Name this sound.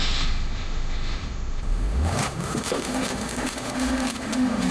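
scissors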